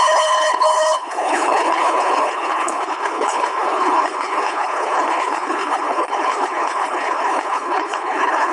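Steam locomotive whistle sounding once for just over a second, with two or three steady notes together, over a steady rushing noise that carries on after the whistle stops.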